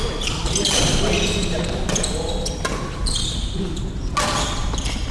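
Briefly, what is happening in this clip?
Badminton rallies in an echoing sports hall: rackets strike the shuttlecock in repeated sharp cracks at irregular intervals, among players' footfalls on the wooden court floor.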